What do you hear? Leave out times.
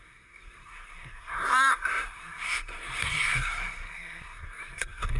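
Ski-Doo snowmobile engine idling.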